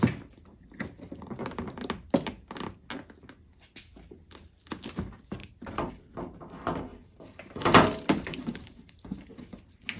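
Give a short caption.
Handling noise from a new DWVO projector headlight assembly still in its protective plastic film: irregular crinkling of the film and knocks and clicks of the plastic housing against the truck's headlight opening as it is set in place.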